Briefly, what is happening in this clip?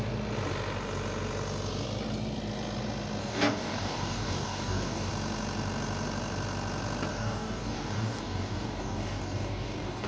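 SANY SY80 excavator's diesel engine running steadily as the machine digs, with a few sharp knocks from the working bucket and arm.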